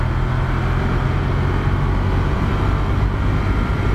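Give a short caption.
Ducati Monster 1200S's 1198 cc L-twin engine running steadily under way, with wind and road noise.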